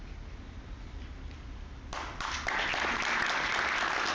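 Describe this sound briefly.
Audience applauding.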